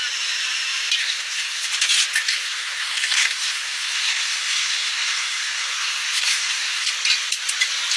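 Food sizzling in a hot wok, a steady hiss, broken by sharp clinks of utensils against the metal several times.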